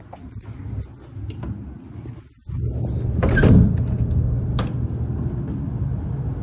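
Handling noise from a handheld phone: a steady low hum with scattered light clicks and knocks, a brief dropout about two and a half seconds in, then a loud scraping rub about three and a half seconds in.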